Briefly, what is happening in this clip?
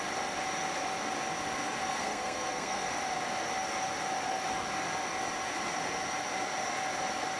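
CNC machine cutting a metal part under flood coolant: a steady spindle and cutter whine over the constant hiss and splatter of coolant spray.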